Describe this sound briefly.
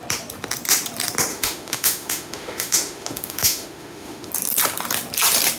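Plastic wrapping of a Zuru Mini Toy Brands surprise capsule being torn open and crinkled, a run of sharp crackles and rips.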